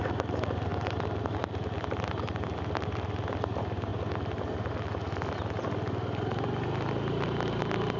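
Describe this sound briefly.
Motorcycle engine running under way.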